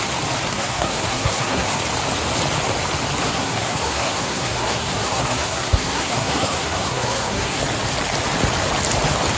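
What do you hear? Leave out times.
Muddy floodwater rushing and churning in a fast torrent, a steady, unbroken rush of water.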